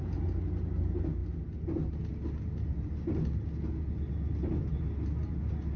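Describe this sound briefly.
A moving vehicle running with a steady low rumble and scattered light knocks and rattles.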